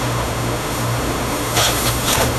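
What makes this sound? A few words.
crab shells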